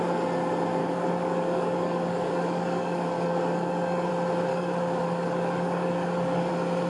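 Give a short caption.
Massey Ferguson 7360 PL combine harvester running steadily under load while harvesting, its engine drone mixed with the whine of the threshing and cutting mechanism.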